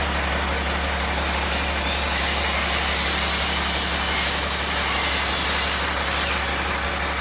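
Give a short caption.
The crane truck's diesel engine runs steadily at a low hum while it powers the boom crane.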